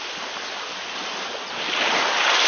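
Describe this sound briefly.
Sea waves washing onto a beach.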